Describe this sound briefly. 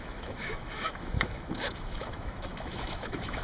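Water sloshing around a kayak hull, with wind on the microphone.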